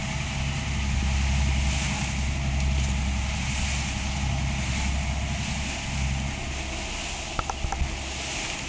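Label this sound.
boat engine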